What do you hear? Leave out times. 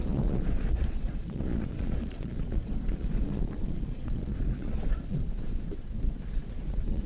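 Mountain bike riding fast down a dirt trail: a steady low rush of wind on the microphone and tyres rolling over the ground, with occasional short knocks from bumps.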